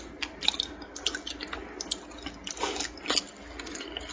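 A person chewing a ripe fig close to the microphone: faint, scattered small mouth clicks.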